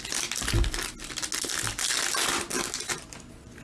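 Foil wrapper of a Panini Phoenix football card pack crinkling as it is handled and torn open, loudest about two seconds in and stopping shortly before the end.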